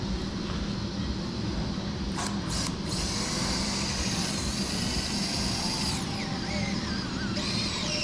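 Battery-powered surgical drill-driver working into bone. A couple of clicks, then a steady high whine from about two and a half seconds in that dips in pitch briefly and winds down near the end.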